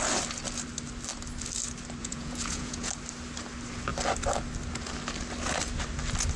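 Handling noise of wiring being worked into a zippered fabric frame bag on an e-bike: irregular clicks, taps and rustles, over a faint steady hum.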